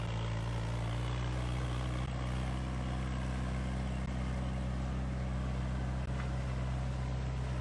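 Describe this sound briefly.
Kubota compact tractor's diesel engine running steadily.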